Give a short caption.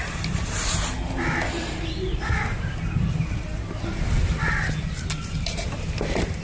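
Occasional clinks and knocks of a small glass jar against steel bowls as seasoning is shaken out, over a low rumble.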